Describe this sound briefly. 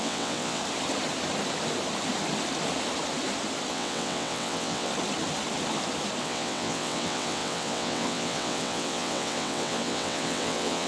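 Stream water flowing, a steady even sound.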